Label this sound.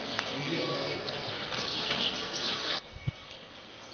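bird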